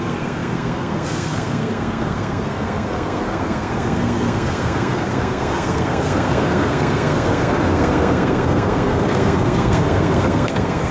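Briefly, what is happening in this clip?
Steady whirring machine noise from an oven running while the pizza crepe bakes.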